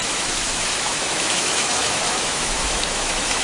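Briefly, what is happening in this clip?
Water splashing and spraying off the paddles of a turning wooden water wheel, over rushing stream water: a steady splashing rush.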